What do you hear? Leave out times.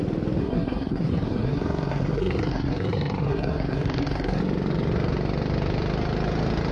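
Go-kart engine heard from on board, running hard round the circuit, its pitch rising and falling as the kart brakes for corners and accelerates out of them.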